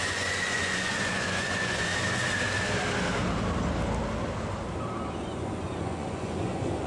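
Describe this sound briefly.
Truck traffic heard from close behind a cargo truck.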